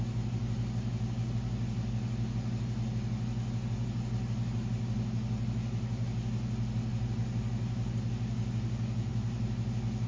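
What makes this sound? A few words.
injector test bench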